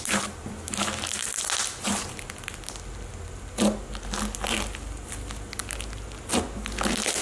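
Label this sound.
slime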